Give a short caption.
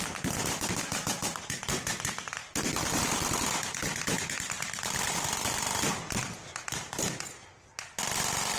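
Blank-firing rifles and machine guns in a WWII reenactment firefight.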